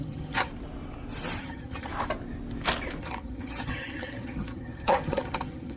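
Scattered light knocks and clicks of food packages and utensils being handled during taco preparation, the sharpest a little before the end, over a faint steady hum.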